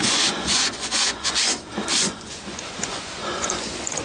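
Hand brushing drilling dust across a wooden boat seat: a series of short rubbing strokes that fade out by the middle, followed by a few faint clicks near the end.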